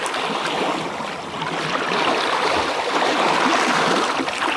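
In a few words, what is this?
lake waves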